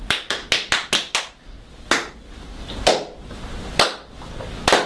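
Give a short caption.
Two people clapping their hands as a performance in a loose, uneven rhythm: sharp claps come in quick clusters separated by short pauses.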